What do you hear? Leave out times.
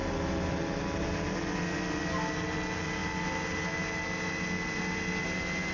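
Paratrike's engine and propeller running steadily in flight, a continuous drone over rushing air, with its pitch shifting slightly now and then.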